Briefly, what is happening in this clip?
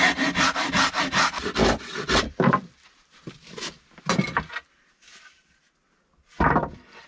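Hand saw cutting through a wooden board to trim off the excess.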